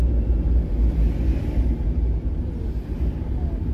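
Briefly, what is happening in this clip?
Steady low engine and road rumble of a vehicle driving through town, heard from inside its cab.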